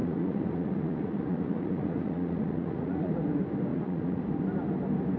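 Steady cabin rumble and hiss inside a Boeing 787-8 airliner as it taxis on the ground.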